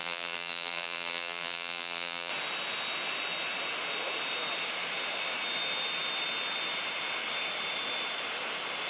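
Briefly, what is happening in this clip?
Syton AH-130 light helicopter running on the ground with its rotor turning: a steady rushing noise under a high whine that drifts slowly lower in pitch.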